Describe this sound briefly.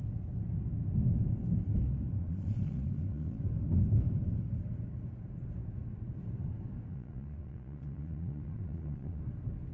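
Low rumble of road and engine noise inside the cabin of a moving Kia Seltos, growing louder and softer a few times as it drives.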